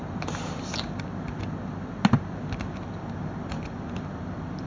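Sparse clicks from a computer keyboard and mouse, the loudest a little over two seconds in, over a faint steady hiss.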